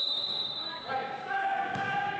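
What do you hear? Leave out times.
A basketball bouncing on a hardwood gym floor amid voices calling out in a large echoing gym.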